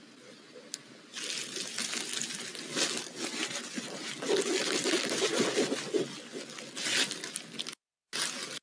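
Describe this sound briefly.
Crackling and rustling as a barn owl shifts and scratches in the wood shavings of its nest box.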